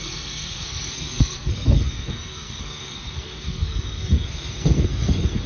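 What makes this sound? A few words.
cordless drill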